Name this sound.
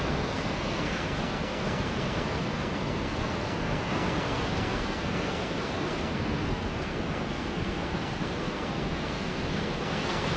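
ocean surf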